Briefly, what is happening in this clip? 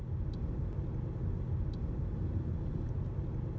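Car engine and road noise heard from inside the cabin while driving slowly up a rough dirt forest track: a steady low hum.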